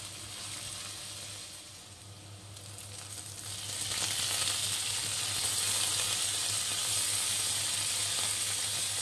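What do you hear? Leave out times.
Sliced red onions sizzling in hot oil in a nonstick frying pan while a spatula stirs them.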